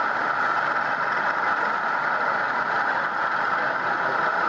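Sound-fitted OO gauge Class 37 diesel model's engine sound running steadily from its onboard speaker as the locomotive moves off. A pitched tone comes in near the end.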